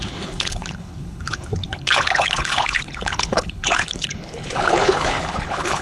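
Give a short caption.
Shallow lake water splashing and sloshing in irregular bursts as hands hold a pike in the water and release it.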